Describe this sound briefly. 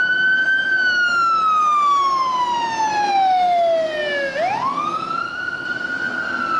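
Fire engine siren on a slow wail: each cycle rises quickly.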